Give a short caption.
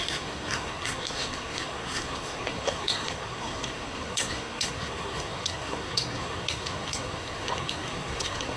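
Close-miked chewing of young green tamarind pods.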